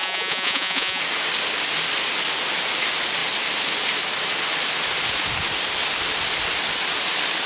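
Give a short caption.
Heavy tropical-storm downpour: a steady, even hiss of rain that holds unchanged throughout.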